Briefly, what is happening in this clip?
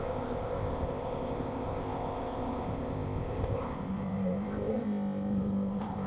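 Lotus Elise SC's supercharged four-cylinder engine heard from inside the cabin, the engine note climbing steadily under acceleration.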